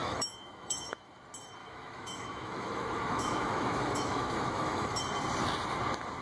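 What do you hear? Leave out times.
Kiddie boat ride running with a steady mechanical rumble.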